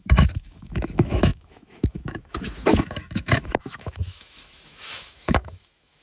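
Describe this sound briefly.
Handling noise from a smartphone being carried and set up.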